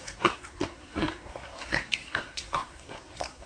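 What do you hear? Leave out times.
Close-up crunchy biting and chewing of a hard yellow slab dipped in sesame seeds: many irregular sharp crunches all through, with louder bites now and then.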